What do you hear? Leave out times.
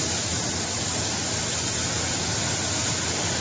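A row of oxy-fuel cutting torches on a gantry cutting machine hissing steadily as they burn through a steel plate.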